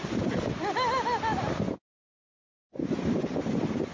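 Wind buffeting a phone microphone, with a short burst of voice about a second in. About two seconds in the sound cuts out completely for nearly a second at an edit, then wind noise resumes with surf beneath it.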